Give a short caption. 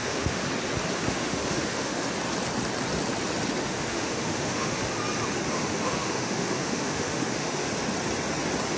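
Clear mountain stream rushing over boulders and stones in shallow rapids: a steady, unbroken rush of water.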